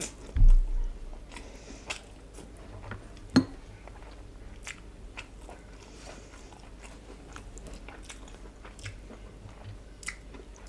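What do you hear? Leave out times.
Close-miked eating by hand: chewing and biting with many sharp wet clicks and smacks of the mouth, along with fingers squishing biryani rice and curry on the plate.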